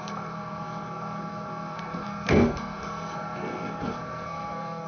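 Teflon thread-seal tape being handled and wrapped onto the threaded end of a copper pipe: faint handling with a few small clicks and one short rustle about halfway through, over a steady hum.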